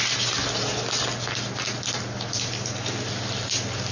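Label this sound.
diaper packaging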